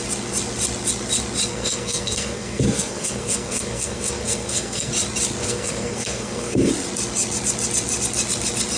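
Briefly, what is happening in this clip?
Stiff flat paintbrush dry-brushed back and forth over a ceramic figurine: faint, rapid scratchy bristle strokes, with a few soft knocks as the piece is handled.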